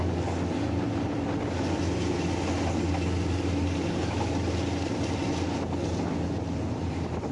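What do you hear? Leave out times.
Alsthom diesel locomotive No. 4218's engine working hard under heavy throttle, heard from beside the cab as a loud, steady drone.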